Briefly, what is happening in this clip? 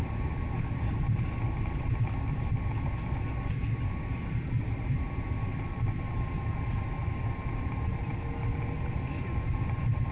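Steady cabin noise inside an Airbus A330 airliner descending on approach: a low rumble of airflow and the turbofan engines, with a faint steady whine.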